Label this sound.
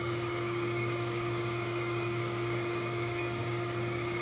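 shop vac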